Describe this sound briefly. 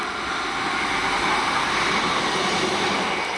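Class 158 diesel multiple unit passing close by: its engine and wheels on the rails grow steadily louder to a peak.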